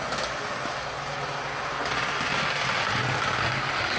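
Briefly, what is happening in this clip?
HO-scale Athearn Genesis SD45-2 diesel model locomotive running on its track.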